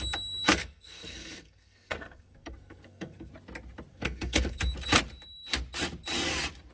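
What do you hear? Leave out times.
Cordless drill-driver running in several short bursts to back out small dashboard screws.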